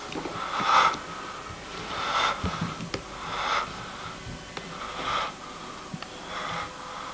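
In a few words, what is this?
breathing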